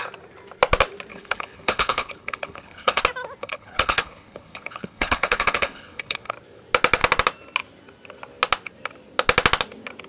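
Metal tool scraping and cutting at a hard plastic knockout, in short bursts of rapid sharp clicks about once a second.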